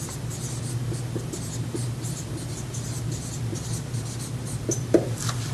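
Dry-erase marker writing on a whiteboard: a run of faint marker strokes over a steady low hum, with a brief rising tone about five seconds in.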